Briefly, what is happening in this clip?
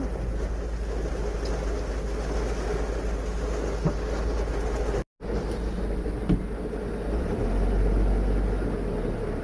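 Heavy rain pounding on a truck's cab and windscreen, with the engine running underneath and a few sharp taps.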